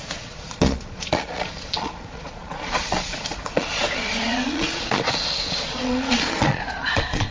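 Cardboard boxes being handled and opened: a sharp knock about a second in, then cardboard rubbing and scraping with scattered light taps.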